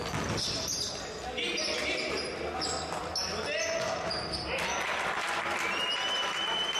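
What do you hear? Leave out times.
Basketball being dribbled and passed on a hardwood-style court in a large echoing sports hall, with repeated ball bounces and players' calls and shouts throughout.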